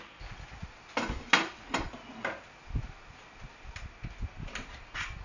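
Irregular light clicks and knocks, about a dozen, with dull low thumps between them, from a plywood folding desk and its fittings being handled and fitted together by hand.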